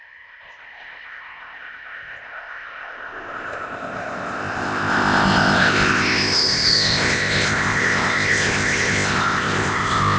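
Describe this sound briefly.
Amtrak electric passenger train approaching and passing at speed.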